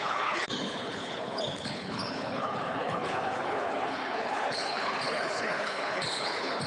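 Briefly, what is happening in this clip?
Live basketball game sound in a gymnasium: a basketball bouncing on the hardwood floor amid indistinct shouting voices, echoing in the large hall.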